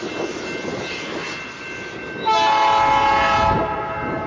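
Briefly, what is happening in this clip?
Freight locomotive's air horn sounding the grade-crossing signal as the train approaches: long, long, short, long, with the last blast the longest. Between the blasts the approaching GE diesel locomotives rumble, and steady high tones of the crossing bell ring underneath.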